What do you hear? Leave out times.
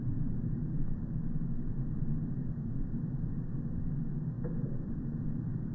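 Peacock shaking its fanned tail feathers.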